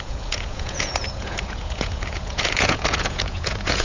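Plastic bag of KVD Perfect Plastics soft-plastic worms crinkling and rustling as it is torn open and handled. The crinkles come as many quick crackles, with a louder burst about three seconds in and another near the end.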